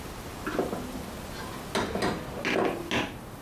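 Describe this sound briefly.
Handling noise: scattered light clicks and taps as battery wires and a plastic connector clamped in metal locking pliers are worked by hand.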